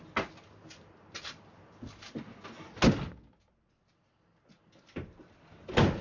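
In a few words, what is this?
van door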